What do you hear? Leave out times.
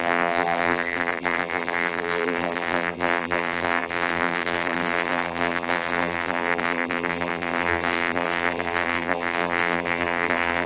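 Sustained applause from a seated concert audience: dense, steady clapping.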